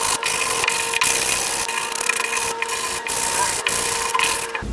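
Sandpaper rubbed lightly over the edges of a small wooden block: a faint, even scratchy rasp with a few light clicks, over a faint steady hum.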